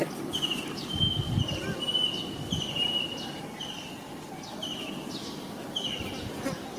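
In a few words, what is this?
bird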